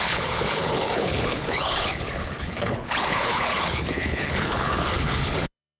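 Arrma Outcast 6S BLX RC truck driving hard: its brushless motor whines up in pitch about one and a half seconds in over steady drivetrain and tyre noise. A sharp knock comes about two and a half seconds in, then the sound cuts off suddenly near the end.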